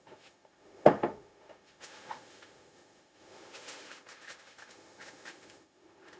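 A single sharp knock about half a second in, then gloved hands spreading sauce and patting down a rack of pork spare ribs on aluminium foil: soft rubbing and crinkling of the foil in stretches.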